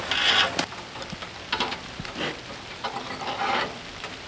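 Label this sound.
rustling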